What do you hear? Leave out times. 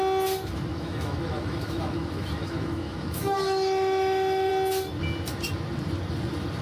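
Horn of an electric multiple unit train, heard from the driver's cab.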